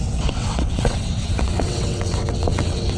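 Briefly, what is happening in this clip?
Hands handling paper and plastic stationery packaging: scattered light taps and clicks.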